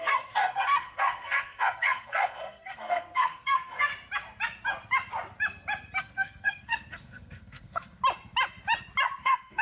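Several hunting dogs barking steadily in quick, overlapping barks, about three a second, louder near the end.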